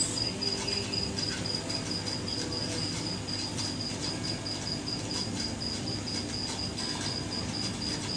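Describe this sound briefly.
A cricket chirping in an even, rapid pulse, over a low steady hum.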